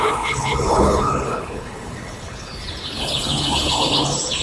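Road traffic passing, a low engine hum and rumble that swells twice, with birds chirping: a few short chirps early and a rapid run of high repeated notes near the end.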